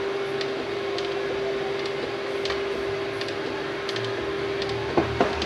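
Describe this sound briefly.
3D printer running a print.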